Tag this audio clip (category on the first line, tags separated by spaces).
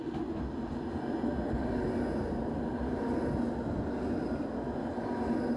Sound effects > Vehicles
Tampere moderate-speed tram passing-by embedded-track